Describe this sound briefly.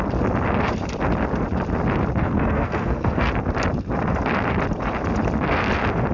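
Mountain bike riding a dirt trail at speed: continuous tyre noise with many small knocks and rattles from the bike over the ground, and wind buffeting the microphone.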